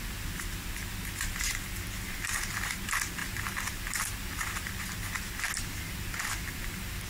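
Plastic Rubik's Cube being turned by hand, its layers clicking sharply as they snap round, in quick irregular bursts of one to three clicks, about ten in all.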